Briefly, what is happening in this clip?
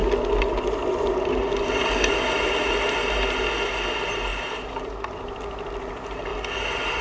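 Ride noise from a bicycle-mounted camera rolling along a sidewalk: wind rumbling on the microphone and a steady droning hum, broken by a few sharp knocks as the bike goes over bumps and cracks.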